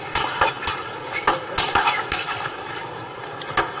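Table tennis rally: the ball clicks sharply off the rackets and the table in a quick run of hits and bounces every third to half second. A gap of over a second follows, then another hit near the end.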